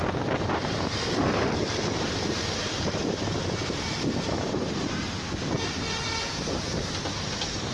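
Wind buffeting the microphone over the steady rumble of road traffic from a moving vehicle. A horn sounds faintly about six seconds in.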